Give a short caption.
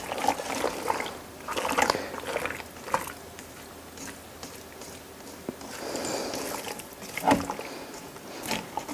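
A spoon stirring thick, creamy pasta with freshly added Parmesan cheese in the stainless steel inner pot of an Instant Pot.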